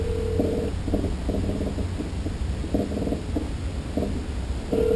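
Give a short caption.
A phone call ringing out.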